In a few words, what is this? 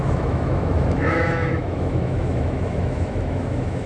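sheep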